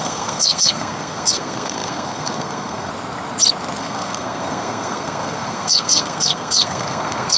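Small songbirds giving short, high chirps: a few single notes early on, then a quick run of four or five about five and a half seconds in, over a steady background hiss.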